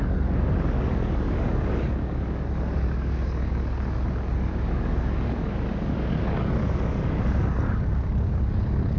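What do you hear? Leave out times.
Small propeller aircraft's engine running steadily in flight, with wind rushing over the microphone and swelling a few times.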